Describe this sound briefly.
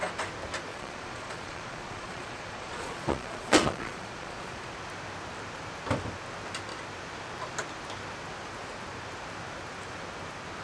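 Steady rain with scattered knocks and bumps from someone moving about and handling things in a wooden shelter.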